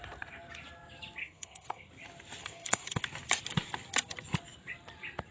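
Sharp clicks and knocks from hands handling a homemade spear gun built from black pipe and a metal rod, bunched together about halfway through, with faint bird chirps behind.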